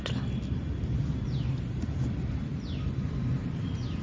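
Hand pushing loose potting soil over freshly planted tubers: a soft, low rustling of soil, with a few faint clicks at the start and two faint falling chirps in the middle.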